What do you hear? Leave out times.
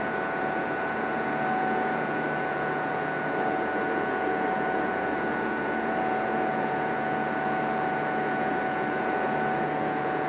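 Electric motor and propeller of a Sonex Xenos in cruise flight, heard in the open cockpit.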